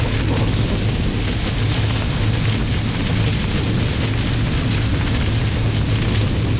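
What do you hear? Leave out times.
Steady, loud rush of wind buffeting the microphone and water hissing along the hulls of a Nacra 20 catamaran sailing fast downwind under spinnaker, with a constant low rumble beneath.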